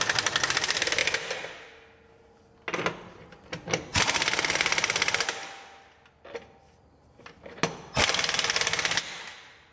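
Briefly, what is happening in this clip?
Impact wrench working the bud nuts on a truck's dual rear wheel.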